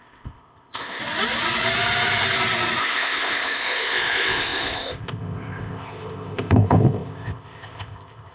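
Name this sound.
cordless drill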